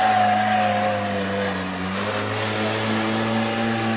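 Formula Offroad buggy's engine running hard as it drives across loose sand. Its pitch dips slightly about a second in, then holds steady.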